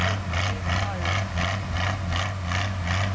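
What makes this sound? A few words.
tractor engine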